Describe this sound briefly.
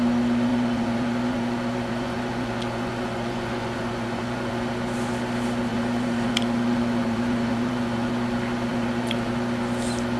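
Microwave oven running: a steady electrical hum whose loudness rises and falls slowly.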